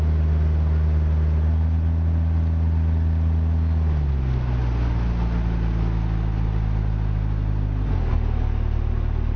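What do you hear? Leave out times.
Riverboat engine running steadily at cruising speed, with water rushing past the hull.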